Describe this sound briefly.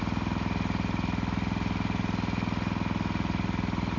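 Small gas engine on a portable circular-blade sawmill running steadily, its speed unchanging throughout.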